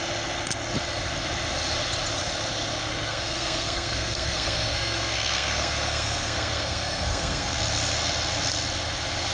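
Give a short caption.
Claas Lexion combine harvesters running steadily while harvesting: a constant engine and threshing-machinery drone with a steady hum, slowly growing a little louder.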